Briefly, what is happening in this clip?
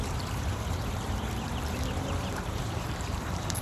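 Steady outdoor background noise, heaviest in a low rumble with an even hiss above it, and a few faint, short, high bird chirps.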